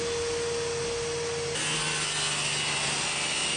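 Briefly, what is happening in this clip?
Table saw ripping plywood: a steady machine hum.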